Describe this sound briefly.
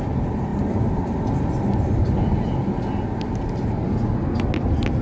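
Steady road and engine noise inside a moving car's cabin, a low rumble of tyres and engine on a winding hill road.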